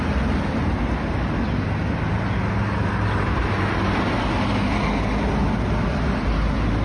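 Steady outdoor background noise with a low rumble of distant road traffic.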